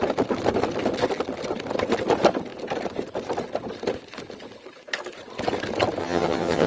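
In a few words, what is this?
handling noise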